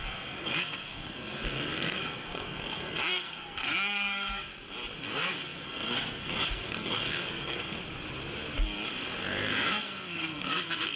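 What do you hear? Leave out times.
Yamaha YZ125 two-stroke single-cylinder engine being ridden hard, revving up and easing off again and again.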